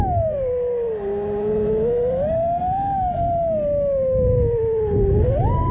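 FPV quadcopter's motors and propellers whining, the pitch sliding down and up as the throttle changes, with a sharp rise about five seconds in as the motors spin up, then holding steady. A low rushing noise runs underneath.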